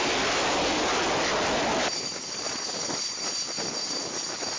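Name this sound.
jet engine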